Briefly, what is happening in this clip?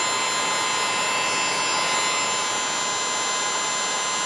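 Heat gun running steadily, blowing hot air with a steady whine to shrink clear heat-shrink tubing over a soldered wire splice.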